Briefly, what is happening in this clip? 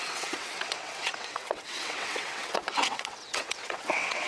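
Hands handling the flight battery and its wiring in the battery bay of a foam RC plane's fuselage: rustling and scraping with scattered light clicks of plastic and connectors.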